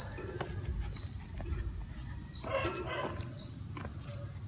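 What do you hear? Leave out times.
A steady, high-pitched chorus of insects, with irregular footsteps and paw scuffs and clicks from walking on concrete.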